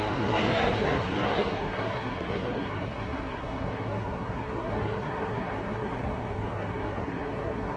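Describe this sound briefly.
Jet airliner passing close by at low altitude.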